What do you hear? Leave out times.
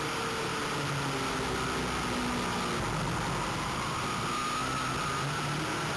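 Race car engine at racing speed, heard from inside the cockpit. It is loud and steady.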